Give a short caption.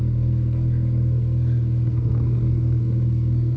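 VW Scirocco's turbocharged four-cylinder petrol engine starting and running at idle, with its failed ignition coil pack replaced.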